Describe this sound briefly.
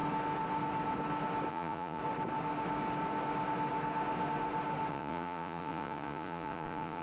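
Kvaerner Fjellstrand Foilcat 35M hydrofoil ferry's gas turbines running at speed: a steady high whine with fainter steady tones below it. Under it is a constant rush of wind and water.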